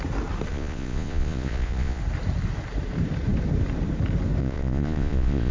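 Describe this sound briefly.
Wind rushing over the camera microphone of a skier gliding down a groomed piste, with the skis hissing and scraping on the corduroy snow.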